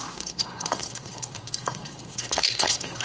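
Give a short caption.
Bamboo fortune sticks clacking in their kau cim cylinder as it is handled and shaken: scattered light clicks and rattles.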